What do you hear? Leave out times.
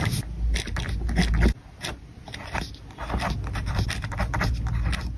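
Close-miked pen writing on paper: a dense run of quick scratching strokes as the tip moves across the sheet, over a low rumble.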